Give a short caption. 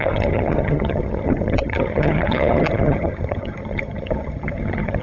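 Sea swell surging and churning inside a small sea cave, water splashing and sloshing hard right at the microphone, with many scattered knocks and bumps, as a capsized kayaker struggles in the water to hold and right his kayak.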